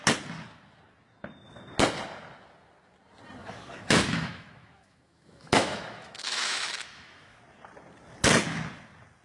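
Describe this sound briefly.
Consumer aerial fireworks bursting overhead at close range.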